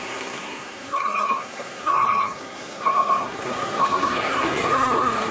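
A truck horn sounding two tones together in short blasts, about one a second, over the steady noise of passing traffic.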